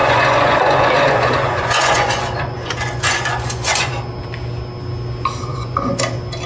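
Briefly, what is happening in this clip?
Bowl scraper taking very light finishing cuts inside a wooden bowl spinning on a lathe.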